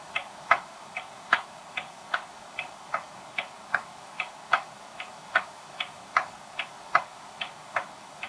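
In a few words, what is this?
clock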